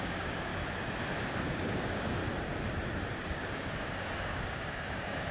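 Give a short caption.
Small sea waves breaking and washing up on a sandy shore, a steady surf wash, with some wind noise on the microphone.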